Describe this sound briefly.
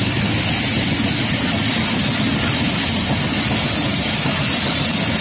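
Pakistan Railways passenger coaches rolling past, their wheels running on the rails: a loud, steady noise that does not change.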